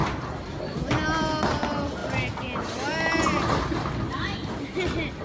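Bowling-alley din: people's voices calling out over a steady low rumble, with a sharp knock just after the start and another about one and a half seconds in.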